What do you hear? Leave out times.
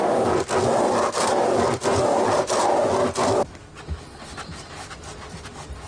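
A string of crystal beads rubbed back and forth over the paper backing of a hanging scroll to burnish it, a loud, even, rhythmic scraping.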